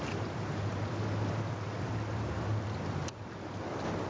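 Small tiller outboard motor running with a steady low hum under the rush of fast-flowing river water. The engine hum drops out about three seconds in, leaving only the rushing water.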